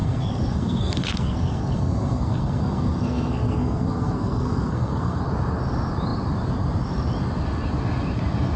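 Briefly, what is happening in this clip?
Electric motor and propeller of a radio-controlled Flightline La-7 model warbird in flight.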